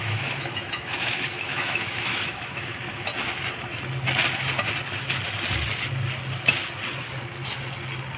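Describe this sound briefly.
Fresh bean sprouts being tipped into a wok of simmering broth: soft, irregular rustling and crackling with scattered light clicks.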